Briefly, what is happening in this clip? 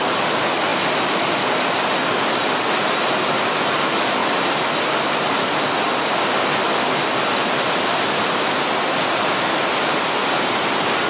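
Rows of cotton carding machines running together in a mill carding room: a loud, steady machine roar.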